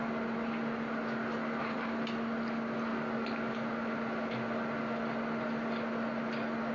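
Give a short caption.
Steady machine hum from the welding setup, with a few sharp metallic clicks and knocks as the welded drive shaft is handled in the chuck and tailstock.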